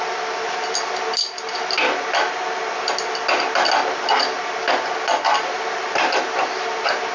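Irregular sharp metallic clicks and clinks of hands handling metal tools and threaded air fittings on the air compressor's steel panel. The clicks begin about half a second in and come a few times a second, over a steady background hum.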